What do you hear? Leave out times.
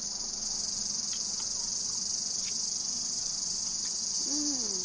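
Steady, high-pitched chorus of forest insects, unbroken throughout.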